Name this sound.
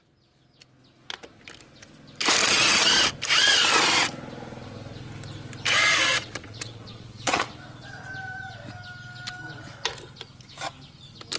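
impact wrench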